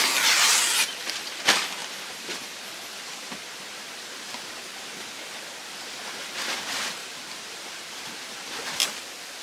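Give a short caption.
Stiff palm fronds rustling and swishing in irregular bursts as they are handled and laid over a shelter frame.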